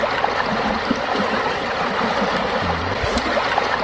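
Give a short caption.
Steady rush of flowing river water.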